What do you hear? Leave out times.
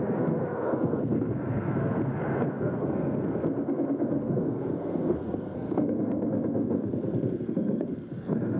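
Battle sound of continuous gunfire and explosions: a loud, unbroken din of rapid crackling shots with artillery blasts mixed in.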